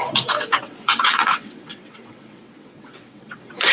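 Typing on a computer keyboard: a quick run of keystrokes in the first second and a half.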